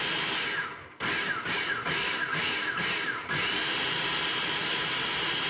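Countertop blender chopping a cilantro and oil sauce. It runs steadily, stops briefly, then gives a quick series of short pulses, each ending in a falling whine as the motor spins down, then runs steadily again with a high whine.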